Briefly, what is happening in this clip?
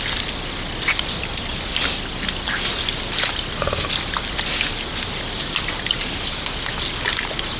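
Wild boar and their striped piglets rooting and feeding in a muddy ditch, heard faintly: scattered rustling and small clicks, with a few soft grunts.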